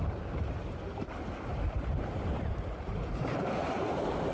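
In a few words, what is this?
ambient noise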